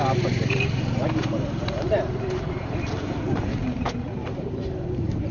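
A steady low engine hum from road traffic, with voices talking indistinctly over it.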